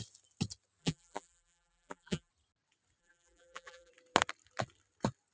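Wooden stakes being pounded by hand into dirt ground: a series of sharp knocks, irregularly spaced, with a pause of about a second midway.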